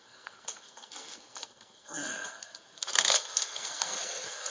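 Cardboard shipping box being handled: a few light taps and scuffs, then from about three seconds in hands rubbing and scraping steadily on the carton.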